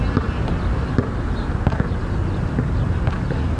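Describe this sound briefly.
Steady low engine hum, with a basketball bouncing on a hard outdoor court a few times as short thuds.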